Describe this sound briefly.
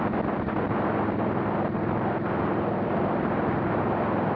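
Motorcycle engine running steadily at highway cruising speed, with heavy wind rushing over the microphone.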